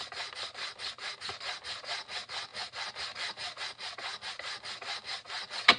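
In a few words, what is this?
sanding block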